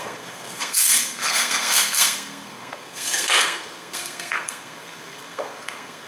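Rubber grip and plastic trigger shifter being worked onto a chrome handlebar by hand. There are several sharp scrapes and clicks between about a half and three and a half seconds in, then a few light ticks.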